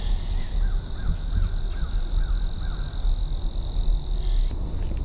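A bird calling a quick run of about six short, even notes in the first half, over a steady high-pitched insect drone and a constant low rumble.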